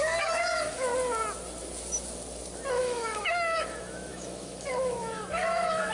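Beagles baying on a rabbit's scent trail: drawn-out hound cries that fall in pitch, coming in three bouts, at the start, about two and a half seconds in and near the end, with quieter gaps between.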